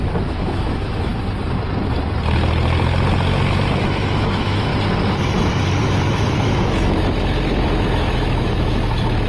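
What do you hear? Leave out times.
1960 Fordson Dexta tractor's three-cylinder diesel engine running steadily as the tractor drives along the road, heard from the driver's seat just behind the upright exhaust stack. The sound shifts abruptly in tone several times.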